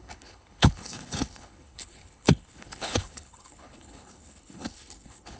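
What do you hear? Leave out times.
Pickaxe striking dry, stony soil: about seven sharp strikes at uneven intervals.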